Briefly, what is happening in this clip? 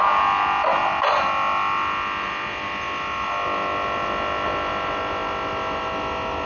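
Model electric locomotive, the PIKO V43 1001, standing with its sound running.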